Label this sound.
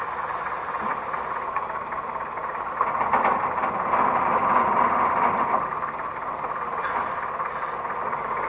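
forklift engine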